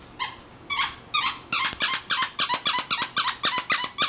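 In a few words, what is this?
squeaky toy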